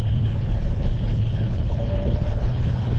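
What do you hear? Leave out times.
Triumph Street Triple RS's three-cylinder engine running at steady road speed, with wind rushing over the microphone.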